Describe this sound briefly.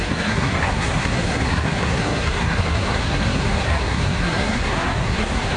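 Freight train of covered hopper cars rolling past, steel wheels on rail making a steady, deep rumble.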